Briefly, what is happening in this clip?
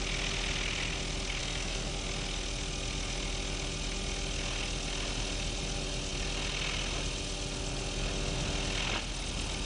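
Helicopter in flight with its doors off: a steady engine and rotor drone, with wind rushing past the open cabin in waves.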